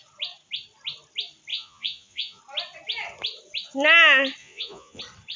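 A bird calling a short, high chirp over and over, evenly, about three times a second.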